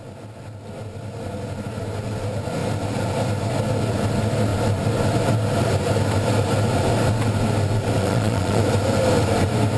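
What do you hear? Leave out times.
Loud, steady rush of air over the canopy of an ASW-19B glider flying fast, at about 200 km/h, heard from inside the cockpit.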